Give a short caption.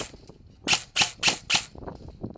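VFC HK416 airsoft electric rifle fired on semi-auto: a single shot.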